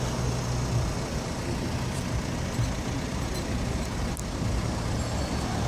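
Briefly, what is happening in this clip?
Street traffic noise, with car engines running close by as a steady low hum.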